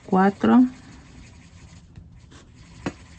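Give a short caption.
Colored pencil scratching softly on paper as small boxes on a printed chart are colored in, with one light click late on.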